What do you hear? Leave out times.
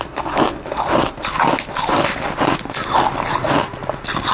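Close-miked crunching of crushed ice being chewed: a dense run of sharp, irregular crunches.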